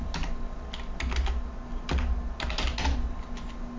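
Typing on a computer keyboard: an uneven run of light key clicks.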